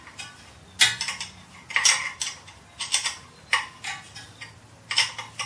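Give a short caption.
Hand tools and metal parts being handled in a car's engine bay while the radiator is fitted.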